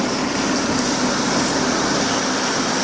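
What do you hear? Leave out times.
Steady road noise inside a moving car's cabin, tyres running on a wet road, with a few faint ticks.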